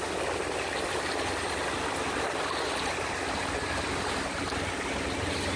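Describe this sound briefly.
A boat's motor running with a steady low hum under an even wash of water noise.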